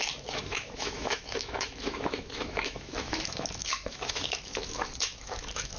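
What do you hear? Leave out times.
Close-miked chewing and biting of chewy braised pig's trotters (jokbal) and spicy mixed noodles, a dense run of short mouth clicks.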